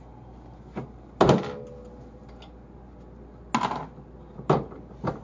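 Metal clicks and clanks of a reloading press and collet-type bullet puller being worked quickly to pull bullets from cartridges: about five separate knocks, the loudest about a second in with a short metallic ring.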